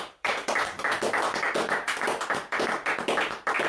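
Hands clapping fast and steadily, several claps a second, starting about half a second in.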